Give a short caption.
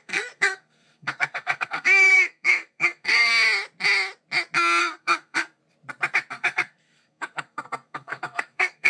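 Basin Calls HalfPint modified double-reed duck call blown by mouth. It gives about six runs of rapid, raspy quacks and chatter, each run broken off by a short pause.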